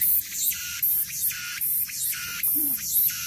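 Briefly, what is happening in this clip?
Cicadas singing in a loud chorus.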